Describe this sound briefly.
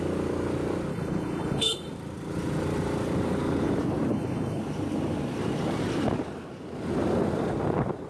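Motor scooter riding in city traffic: its small engine running under wind on the microphone.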